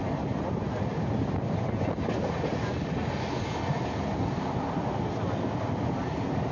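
Passenger train running at speed, heard from inside the carriage: a steady rumble and rush of wheels and air, with wind buffeting the microphone.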